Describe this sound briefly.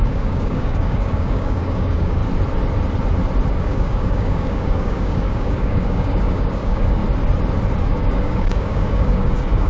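1965 Chevrolet Corvair on the move: its rear-mounted air-cooled flat-six engine running together with road and tyre noise as a steady, low rumble that holds even throughout.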